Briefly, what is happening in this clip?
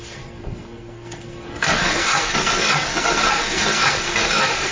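Two sharp clicks.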